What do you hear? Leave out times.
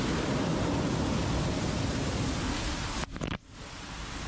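Steady loud rush of water and air inside an enclosed tube waterslide as a rider on an inflatable tube slides down, with low rumbling swells now and then.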